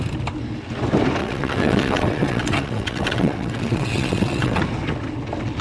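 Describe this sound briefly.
A cyclocross bike ridden hard over bumpy grass, heard from a camera on its handlebars: a steady rush of wind on the microphone and knobby tyres on turf, with frequent clicks and rattles from the bike over the bumps.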